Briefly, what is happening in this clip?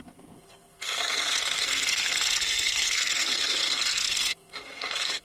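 Turning gouge cutting a spinning beech disc on a wood lathe.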